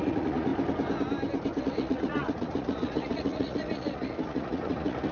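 Small motorboat engine running steadily with a fast, even chugging pulse, driving the boat along the river.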